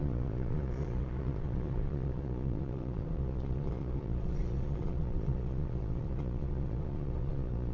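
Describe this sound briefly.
Tractor engine running steadily, heard from inside the cab.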